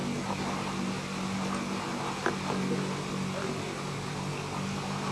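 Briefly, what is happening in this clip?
Steady low hum.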